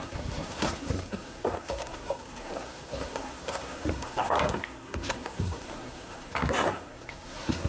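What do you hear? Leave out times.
Rummaging through a suitcase and clothes: cloth rustling, with irregular small knocks and clatters of things handled on a wooden table.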